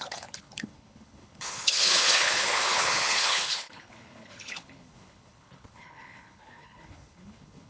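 Water poured from a steel bowl into an aluminium kadai sitting on a wood fire, a loud splashing pour that starts about one and a half seconds in and lasts about two seconds. A few light knocks come before and after it.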